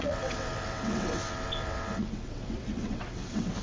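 A steady electrical buzz on a call-in telephone line fed into the studio, which cuts off abruptly about two seconds in as the caller's connection drops. Faint, indistinct voice sounds remain underneath.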